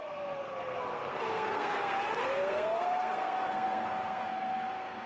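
Fire engine siren wailing, sliding slowly down in pitch, sweeping back up about two seconds in, holding high, then starting to fall again at the end. A fainter second siren tone dips and rises alongside it, with road traffic noise swelling in the middle.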